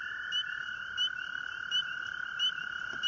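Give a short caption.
Night chorus of calling frogs.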